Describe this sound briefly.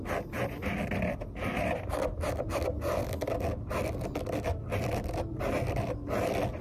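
Hands rubbing and moving right up against the microphone: dry skin-on-skin rubbing and scratchy swishes in quick, irregular strokes, the crisp hand sounds of ASMR.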